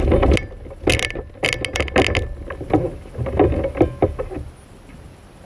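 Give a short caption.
Irregular knocks and clatter from a catch and gear being handled on a plastic fishing kayak, over the wash of water against the hull.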